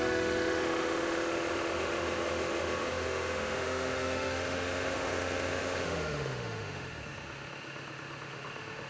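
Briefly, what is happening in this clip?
FAW 498 four-cylinder turbo diesel engine running bare on a test stand during a test run.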